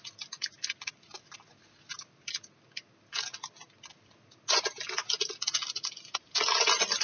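Match Attax trading-card pack wrapper crinkling in gloved hands as it is torn open: faint scattered crackles and clicks, then two denser bursts of crinkling in the second half.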